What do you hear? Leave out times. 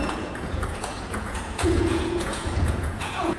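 Table tennis balls clicking off bats and tables, sharp irregular ticks from several tables in play at once, some with a brief high ring.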